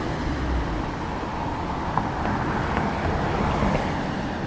Slow walking down fast food street.
Recorded with Zoom H5 + AKG C568 B
7 June, 13:52